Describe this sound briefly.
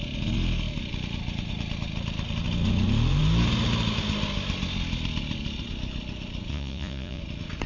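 1974 Mobylette Mobymatic 50V moped's small two-stroke single-cylinder engine running steadily.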